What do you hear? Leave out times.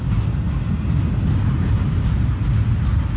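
Double-stack intermodal freight train rolling past: a steady low rumble of steel wheels on rail, with repeated clacks as the wheels pass over the track.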